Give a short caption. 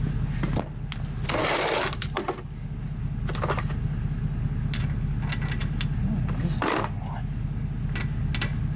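Tools and metal hardware clinking and knocking during a car tire change, scattered short clicks over a steady low hum.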